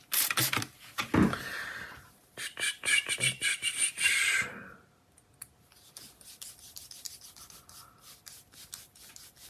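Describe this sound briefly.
Cloth rubbing and wiping a knife part clean in a run of short strokes.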